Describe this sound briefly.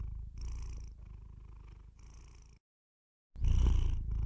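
Sleeping domestic calico cat purring.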